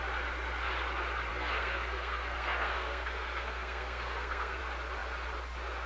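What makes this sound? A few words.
hiss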